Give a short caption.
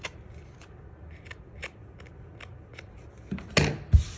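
Small paper snips making many quick little cuts along the edge of cardstock, roughing it up so that it looks jagged.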